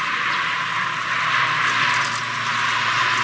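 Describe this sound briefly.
ShinMaywa US-2 flying boat passing overhead, its four turboprop engines and propellers droning.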